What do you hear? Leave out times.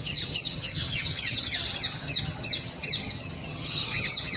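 Birds mobbing a land monitor on a coconut tree.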